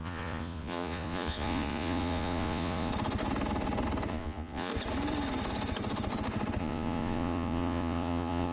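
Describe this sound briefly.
Beta 300 two-stroke dirt bike engine idling as its idle is turned up by hand at the carburettor, the throttle cable having snapped.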